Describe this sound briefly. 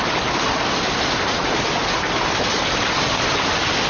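Water from a small pulser pump's supply rushing and splashing steadily, with a faint patter of drops through it.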